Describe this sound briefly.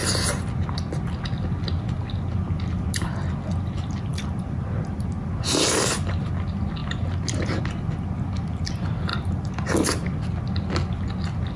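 Close-up eating sounds of a person chewing mouthfuls of mapo tofu.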